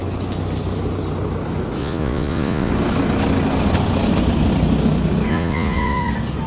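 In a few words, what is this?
vehicle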